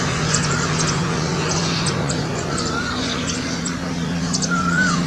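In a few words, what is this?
RC plane motor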